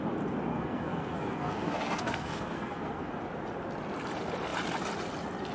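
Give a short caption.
Harbour ambience: a low boat-engine hum over wind and water noise.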